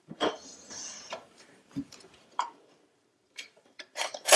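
Scattered light clicks and knocks of kitchen things being handled, then near the end a louder clatter of metal cutlery as a hand rummages in an open cutlery drawer.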